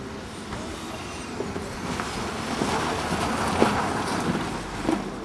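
Volkswagen Tiguan driven under power through snow, tyres spinning and churning snow. It grows louder to a peak a little past the middle as it passes close by, then fades away. There are a couple of sharp knocks, one at the peak and one near the end.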